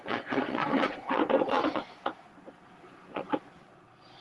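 Handling noise as a plastic suction hose is pulled out of a plastic jug under a sink: rattling and rubbing for about two seconds, then a few light clicks.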